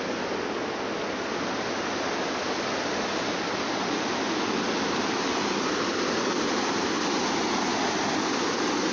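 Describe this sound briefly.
Fast mountain river rushing over rocks in white-water rapids.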